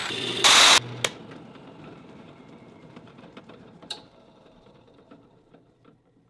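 Corded jigsaw cutting wood in short loud bursts, the loudest about half a second in, then a low motor hum with scattered light ticks that fades away over several seconds. A single sharp click comes about four seconds in.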